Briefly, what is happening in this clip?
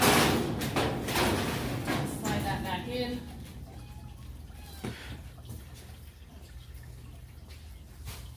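Stainless steel floor pan of a cat cage sliding along its metal runners.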